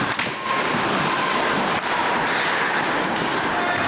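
Loud, steady din of an indoor ice hockey game: crowd noise echoing in the rink, with a few sharp clacks of sticks and puck.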